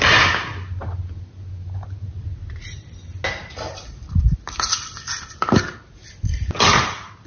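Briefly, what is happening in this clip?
A run of clinks, rattles and taps from small objects being handled on a tabletop beside a glass dish: a little glitter bottle and plastic toys.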